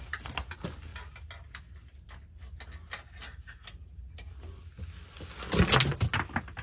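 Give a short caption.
Irregular clicks, knocks and rustles.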